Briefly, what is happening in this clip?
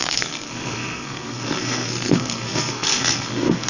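Clear plastic packaging of bagged squishy toys crinkling as they are handled.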